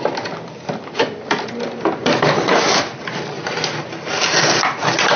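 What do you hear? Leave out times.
Hands handling the plastic packaging of a toy drone's box, the moulded plastic tray and a zip-lock bag of parts: irregular taps, clicks and crinkling rustles, with a few louder knocks.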